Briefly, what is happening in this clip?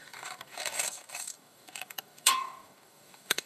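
A Mentos roll's wrapper rustles and crinkles as it is peeled open. A few sharp clicks and knocks follow.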